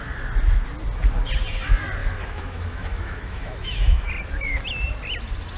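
Wind buffeting the microphone in uneven gusts, with faint distant voices and a few short bird calls about three and a half to four and a half seconds in.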